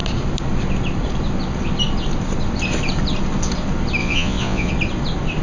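Young chickens cheeping in a run of many short, high chirps that come thicker in the second half. Two sharp clicks sound about half a second in.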